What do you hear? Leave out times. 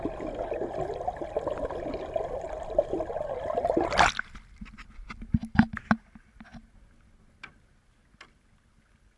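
A few splashes.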